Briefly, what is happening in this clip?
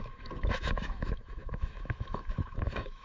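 Kayak paddles dipping and splashing in lake water at an irregular rhythm, with water sloshing against the hull. A faint steady whine runs underneath.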